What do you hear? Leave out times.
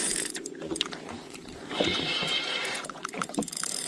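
Water lapping against the hull of a drifting jet ski.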